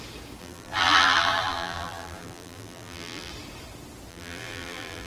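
A woman's deep, deliberate yoga breathing: one strong, airy breath about half a second in, then two fainter breaths.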